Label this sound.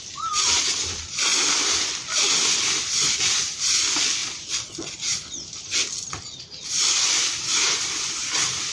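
broom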